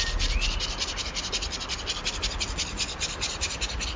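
A paintbrush scrubbing rapidly back and forth in short, even scratchy strokes, about eight a second, as tempera paint is worked.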